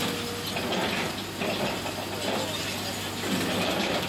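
Long-reach demolition excavator's diesel engine running with a steady low drone while its hydraulic jaws bite into concrete floor slabs, giving several sudden cracks of breaking concrete and falling debris, the loudest about a second in and near the end.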